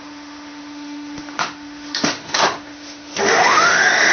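A few light clicks and knocks as the stand mixer is handled, then about three seconds in the electric stand mixer's motor switches on and runs loudly, its whine rising in pitch as it speeds up. It is kneading a sausage meat emulsion with diced pork back fat.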